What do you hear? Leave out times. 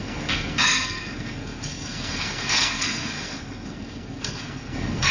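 Metal mould trays clinking and knocking as they are handled on a metal workbench, over a steady machine hum.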